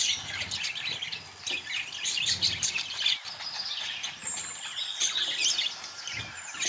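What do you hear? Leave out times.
A flock of budgerigars chattering, with many overlapping high chirps and warbles.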